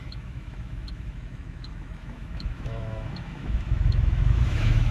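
Car turn signal ticking steadily, a little more than one tick a second, over a low in-cabin engine rumble. About three and a half seconds in, the engine and road noise rise as the car pulls away.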